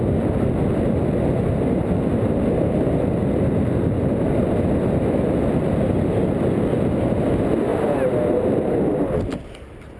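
Airflow of a paraglider in flight buffeting a handheld action camera's microphone: a loud, steady, low rushing. The rushing drops away abruptly just before the end.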